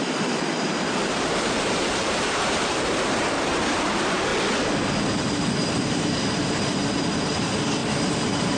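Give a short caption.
Jet fighter engines running on a carrier flight deck: a steady rushing noise with a faint high whine above it.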